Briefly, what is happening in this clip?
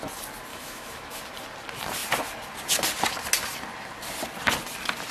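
Paper pages of a printed instruction booklet being handled and turned.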